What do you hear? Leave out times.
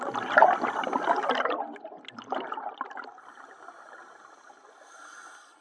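Scuba diver breathing underwater through a regulator.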